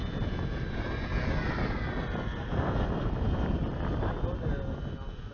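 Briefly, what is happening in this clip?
Radio-controlled model warplane flying past.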